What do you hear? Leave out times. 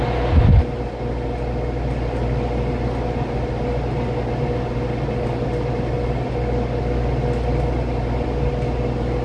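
Steady mechanical hum with a low rumble and a couple of steady tones, joined by a few brief knocks and light clicks.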